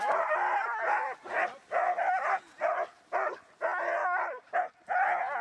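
A team of harnessed sled dogs barking, yelping and whining over one another, eager to run at the start of a dogsled trip. The calls waver in pitch and come in quick bursts about twice a second.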